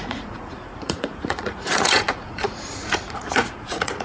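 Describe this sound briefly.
Cardboard smartphone box being opened and handled: scattered taps and knocks of the lid and inner tray.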